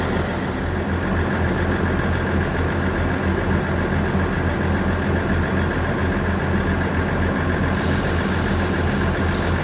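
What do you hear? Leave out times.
East Midlands Railway Class 158 diesel multiple unit approaching and running alongside the platform.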